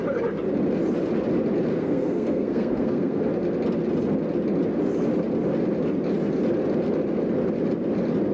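Pennsylvania Railroad E8 diesel locomotive under way, heard from inside its cab: a loud, steady drone of the running engines and the wheels on the rails.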